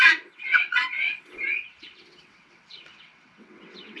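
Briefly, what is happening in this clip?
Poultry in a pen calling.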